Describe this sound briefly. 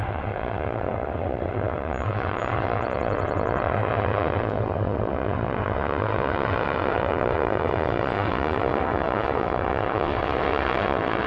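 Engines of an arriving airliner passing close by. A steady engine noise swells to a peak, slowly fades.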